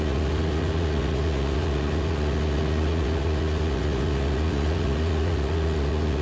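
Cessna 172 Skyhawk's piston engine and propeller running steadily in flight, heard inside the cabin as an even drone with several held tones over a strong low hum.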